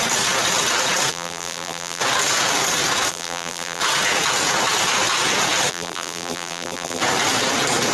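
Motorized sugarcane press running, its rollers crushing cane stalks with a steady mechanical noise and faint crackling.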